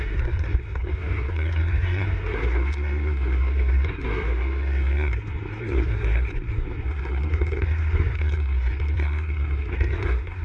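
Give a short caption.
Enduro motorcycle engine running continuously under load while the bike is ridden over a rough, muddy trail. A heavy low rumble sits under it, with scattered short knocks from the bumps, as heard through an action camera mounted on the bike.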